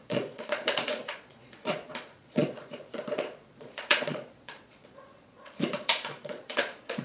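Spatula knocking and scraping inside a plastic blender jar as thick banana cake batter is stirred, in irregular taps.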